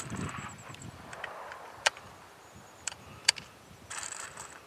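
The end of an AR-15 rifle shot's report fading away, followed by three sharp clicks about two, three and three and a half seconds in, and a short rustle near the end.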